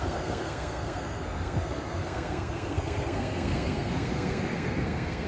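Ocean surf washing steadily onto a sand beach, with a low rumble of wind buffeting the microphone.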